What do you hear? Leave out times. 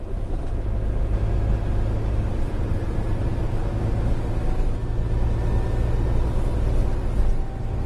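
Scania R410 truck's six-cylinder diesel engine running steadily on the move, a low even drone with road noise.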